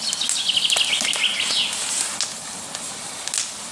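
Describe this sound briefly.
Scattered sharp clicks and light knocks as a hickory-hafted camp axe is picked up and handled in leather work gloves, with quiet outdoor background.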